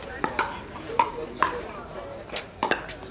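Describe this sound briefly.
Pickleball paddles hitting a hard plastic ball.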